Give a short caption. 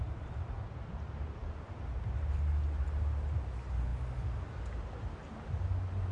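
Steady rush of flowing river water, with wind buffeting the camera microphone as a wavering low rumble.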